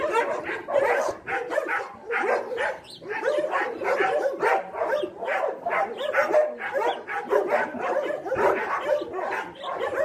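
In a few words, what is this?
dog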